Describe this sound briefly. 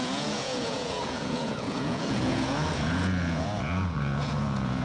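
Several dirt bike engines revving hard, their pitches rising and falling and overlapping as the bikes climb a steep, loose dirt hill.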